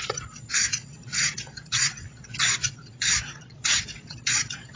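Potato being peeled against the fixed curved blade of a boti: a steady run of short scraping strokes, about three every two seconds.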